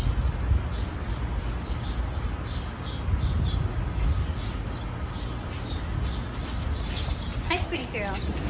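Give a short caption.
Footsteps and light clicks on a concrete dog run over a low steady rumble.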